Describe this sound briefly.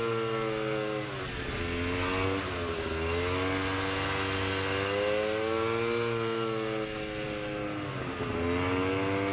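Single-cylinder two-stroke engine of a 1972 Polaris Colt 250 race snowmobile on test runs, its pitch climbing and dropping several times as the throttle is opened and eased off. At this stage it is running but, in the owner's words, it wasn't great, before the carburettor's pilot and main jets were retuned.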